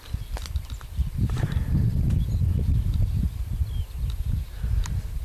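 Wind buffeting the microphone: a low, irregular rumble that swells and fades, with a few faint clicks.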